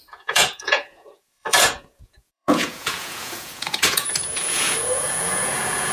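Several sharp clicks and knocks, then about four seconds in a wood lathe's motor starts and spins up with a rising hum, settling into a steady run with a high whine.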